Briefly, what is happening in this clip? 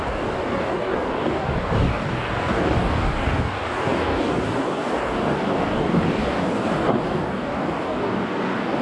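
Whitewater rapids rushing and splashing around a kayak running class II+ drops and slides, with irregular low rumbling buffeting on the microphone.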